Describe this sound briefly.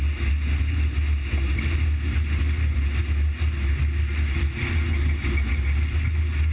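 Steady, loud low rumble of a running vehicle, with wind noise on the microphone.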